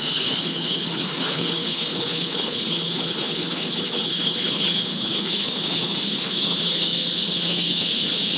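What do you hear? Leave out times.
The two tail-mounted Pratt & Whitney JT8D turbofans of a McDonnell Douglas MD-88, heard from inside the rear cabin, spooling up to takeoff power as the jet accelerates down the runway.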